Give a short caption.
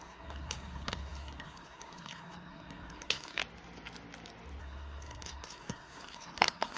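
Plastic shrink wrap on an album box crinkling and tearing as fingers pick and scratch at it, with scattered sharp crackles and taps.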